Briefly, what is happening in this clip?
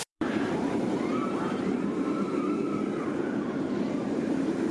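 Steady low rumble of a steel roller coaster train running along its track.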